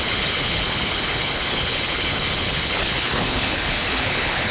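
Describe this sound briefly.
Harsh noise wall recording: a dense, unchanging wall of static noise at constant loudness, with faint high tones drifting in and out beneath it.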